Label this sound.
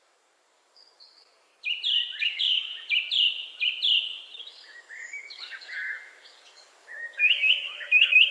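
bird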